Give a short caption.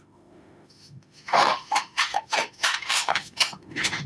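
Three small latex balloons burst one after another as they are pricked with a pin, each a single sharp pop.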